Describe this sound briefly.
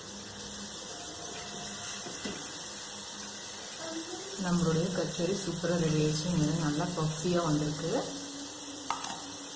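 Kachoris deep-frying in hot oil: a steady sizzle, with a few sharp clicks along the way.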